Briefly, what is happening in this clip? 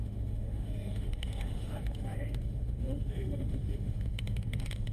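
A car driving, heard from inside the cabin: a steady low engine and road hum, with frequent small knocks and rattles.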